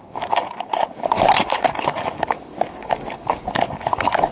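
Footsteps scrambling over boulders and loose cobbles: shoes scuffing and stones clacking and crunching against each other in irregular knocks.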